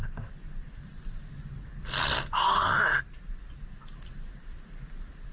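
A man in river water blowing out and gasping hard twice in quick succession, about two seconds in, as after coming up from ducking under the surface. Low wind rumble on the microphone underneath.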